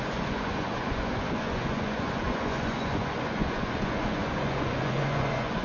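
Steady background noise, an even hiss with a faint low hum joining in over the second half.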